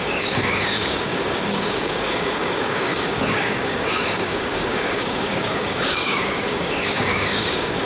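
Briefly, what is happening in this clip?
Steady high-pitched drone of insects.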